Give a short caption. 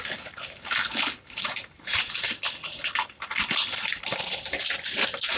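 Plastic poly mailer bag crinkling and rustling as it is opened and the book inside is pulled out, in irregular crackles with a few louder sharp ones.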